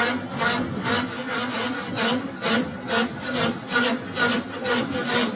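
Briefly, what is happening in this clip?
Metal lathe cutting the face of a spinning steel part.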